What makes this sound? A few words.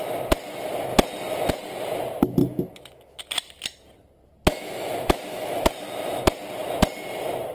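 pistol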